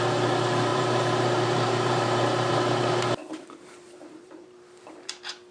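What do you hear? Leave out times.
Small benchtop milling machine's spindle motor running steadily with a drill bit in the chuck.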